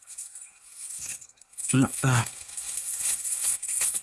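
Metal chains jangling and rattling as they are worked loose, heard as a continuous metallic clinking that grows busier from about two seconds in. Two short pained grunts from a man's voice come close together at about the same point.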